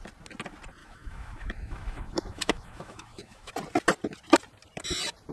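Handling noises on a car's bare metal floor pan: scattered clicks, taps and rattles of parts, seat belt buckles and a cordless drill being moved about, with two short, louder rasping bursts near the end.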